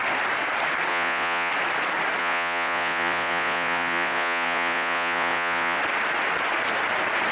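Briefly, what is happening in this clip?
A crowd applauding steadily and without a break.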